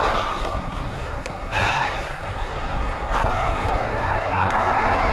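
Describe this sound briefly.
A cyclist breathing hard under heavy pedalling effort.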